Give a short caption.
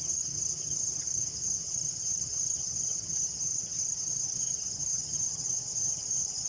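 Crickets chirping in a steady chorus.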